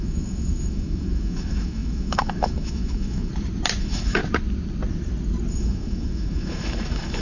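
A steady low rumble with two faint high chirps, broken by a few sharp clicks and knocks. The loudest is a single sharp knock about halfway through, with a short cluster of smaller clicks just after it.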